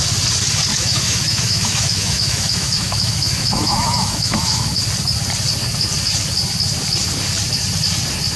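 Insects buzzing outdoors in a steady, evenly pulsing high chorus, over a low rumble. A short warbling animal call comes in about four seconds in.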